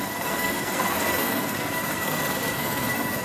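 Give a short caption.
Steady engine noise of an aircraft heard from on board, with a constant high whine over an even hiss.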